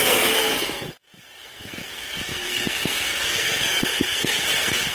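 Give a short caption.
Electric off-road golf cart driving along a rough trail, with scattered knocks from the ground under its wheels.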